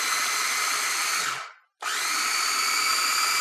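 Electric mini food chopper mincing garlic and ginger: a steady motor whine that cuts out about one and a half seconds in and starts again right after.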